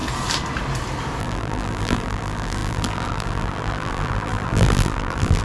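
Handling noise from unpacking a cardboard box of fabric: a few knocks and thumps, the loudest about four and a half seconds in and another sharp one just after, over a low steady hum.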